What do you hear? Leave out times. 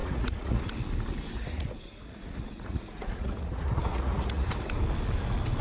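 Wind buffeting the microphone and tyres rumbling over dirt as a mountain bike descends a trail at speed, with scattered sharp clicks and rattles from the bike over bumps.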